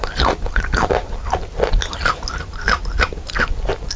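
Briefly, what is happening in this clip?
Biting and chewing pieces of Ural clay: a run of crisp crunches that goes on throughout.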